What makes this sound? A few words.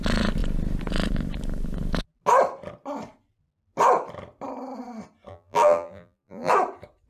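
cat, dog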